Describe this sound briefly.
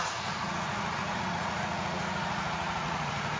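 Harley-Davidson Street Glide's V-twin engine with Vance & Hines pipes being started: after a faint hum.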